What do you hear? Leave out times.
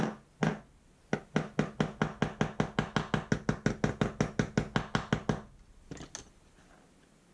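Metal-on-metal tapping on the steel parts of an old spring balance.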